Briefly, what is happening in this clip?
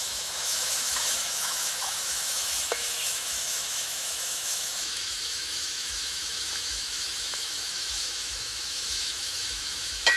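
Mushrooms and chillies sizzling in a steel wok, with a steady frying hiss. A wooden spatula stirring and scraping through them gives occasional sharp clicks against the wok.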